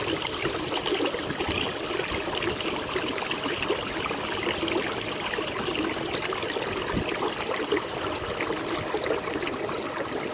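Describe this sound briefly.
Water rippling and trickling against a kayak's hull as it moves along the river, a steady wash.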